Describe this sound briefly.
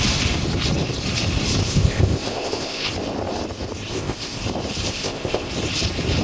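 A steam locomotive working close by: a steady rush of steam exhaust mixed with the rumble of the wagon's wheels on the rails.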